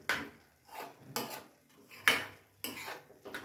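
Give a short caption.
A steel spoon scraping and clicking against an aluminium kadhai while stirring grated carrots cooking in milk.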